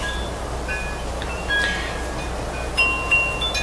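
Wind chimes ringing, scattered single notes at several pitches, over a low steady hum.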